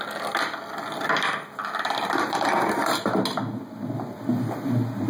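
A ball rolling and clacking down a zigzag of wooden ramps in a homemade Rube Goldberg machine, knocking against the wooden stops and parts. The clatter is densest just before it stops, about three and a half seconds in, and a low rumble follows.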